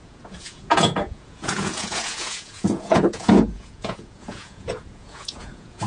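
Kitchen handling noises: knocks and clatters of a utensil and dishes being put down, with a short rustle about two seconds in. The loudest is a single knock about three and a half seconds in.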